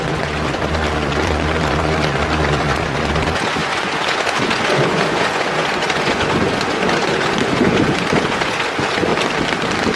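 Heavy rain pattering on a tent during a night thunderstorm, a dense steady noise of drops. A low steady hum sounds under it at first and cuts off about a third of the way in.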